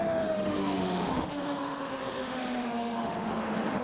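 Race car engines running hard as several cars pass on the circuit, their notes sliding slowly down in pitch, with one brief rising note about one and a half seconds in.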